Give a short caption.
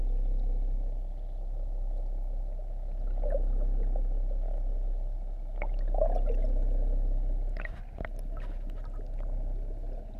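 Muffled underwater sound through a submerged camera: a steady low rumble, with scattered clicks and knocks throughout.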